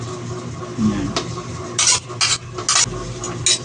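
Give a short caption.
Metal spoon scraping and tapping against a plate and a plastic tub as shredded chicken is pushed off onto macaroni.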